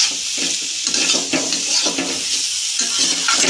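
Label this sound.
frying pan stirring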